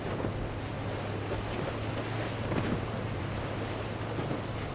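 Cruisers Yachts express cruiser running through chop: a steady low engine hum under the rush of spray and waves, with wind buffeting the microphone.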